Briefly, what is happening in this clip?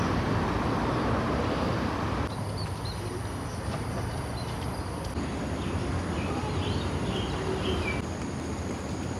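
Outdoor ambience.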